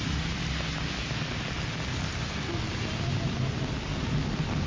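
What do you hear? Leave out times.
Heavy rain falling as a steady hiss.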